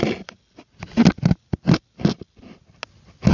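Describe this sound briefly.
Irregular rubbing and scraping noises right at the microphone: about a dozen short ones.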